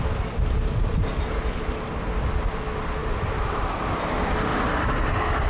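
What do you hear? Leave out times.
Wind rumbling and buffeting on the microphone of a bicycle-mounted action camera while riding, mixed with rolling noise.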